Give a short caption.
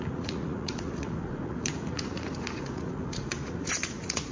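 Plastic packaging bag crinkling and crackling as fingers peel it open, in many sharp irregular crackles.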